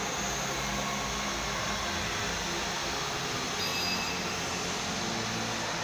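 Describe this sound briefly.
Steady rushing machine noise with a low, uneven hum underneath.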